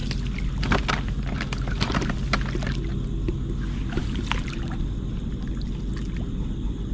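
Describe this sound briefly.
Shallow seawater splashing and sloshing in many short irregular bursts as people wade and sweep a long-handled scoop net through the water, over a steady low rumble.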